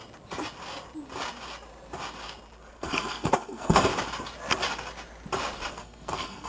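Garden trampoline being jumped on: a thump at each landing on the mat, repeating irregularly about once or twice a second, the loudest landing about three and a half seconds in, just after a flip.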